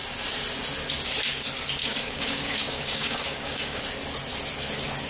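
Shower running: a steady spray of water, with uneven splashes as it hits a person standing under it.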